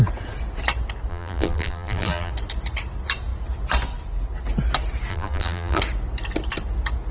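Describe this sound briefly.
Metal hand tools clicking and tapping while a 12 mm intake manifold bracket bolt is loosened.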